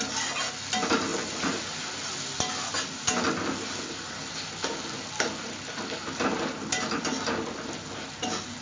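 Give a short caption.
Onion-tomato masala with green chillies sizzling in oil in a metal kadai while a flat metal spatula stirs it, scraping and tapping against the pan at irregular moments over a steady frying hiss. The masala is frying down until the oil separates at the sides.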